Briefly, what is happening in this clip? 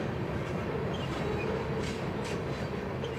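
Freight train cars rolling across a steel truss bridge.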